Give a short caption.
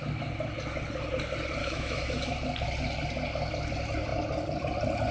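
Boat engine running steadily under the hiss of wind and water.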